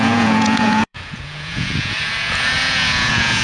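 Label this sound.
snowmobile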